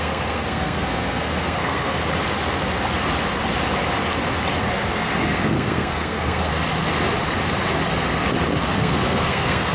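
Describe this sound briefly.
Wind buffeting the microphone over water lapping and waves washing, with a small harbour boat's engine giving a steady low hum as it motors past close by.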